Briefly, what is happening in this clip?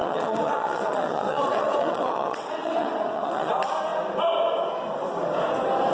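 Table tennis ball clicking off bats and the table in play, with a few sharp knocks.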